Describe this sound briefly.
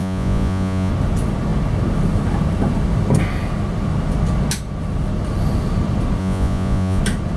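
Scattered light clicks and taps of small screws and metal parts being handled while a UV light transformer is unscrewed from a resin printer's frame, over a steady low rumble.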